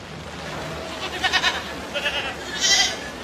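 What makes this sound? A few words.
goat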